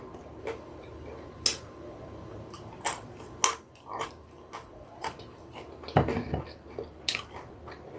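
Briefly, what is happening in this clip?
Close-miked chewing of walnuts and almonds: irregular sharp crunches and clicks as the nuts break between the teeth.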